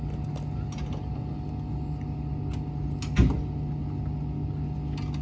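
Wheel brace turning a ute's wheel nuts, with small metal clicks and one sharp clank about three and a half seconds in, over a steady low hum.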